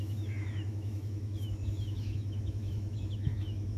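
Small birds chirping over and over in short, quick falling notes, over a steady low hum.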